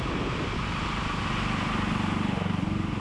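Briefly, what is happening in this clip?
Strong wind buffeting the microphone: a loud, steady, unbroken rush.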